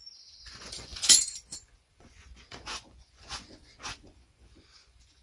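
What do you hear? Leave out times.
Scattered light clicks and knocks of hands handling the car's towbar and the camera.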